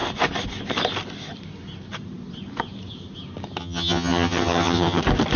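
A sharp knife sawing through the crisp crust of a ciabatta loaf, with rapid crackling crunches. The crunching dies down about one and a half seconds in and starts again about four seconds in as the blade cuts in once more.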